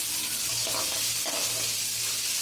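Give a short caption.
Sliced onions sizzling in hot oil in a metal kadai.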